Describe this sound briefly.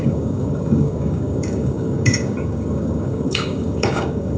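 A metal fork clinking and scraping against a plate several times.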